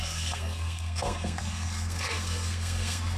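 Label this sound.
food preparation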